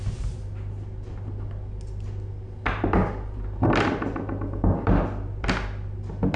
Kitchen Clock LNG, Experimental Binaural 61